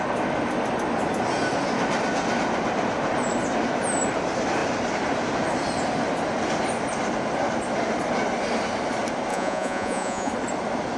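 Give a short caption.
Intermodal container freight train rolling past.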